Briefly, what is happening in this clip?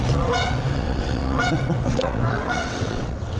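Canada goose honking in flight.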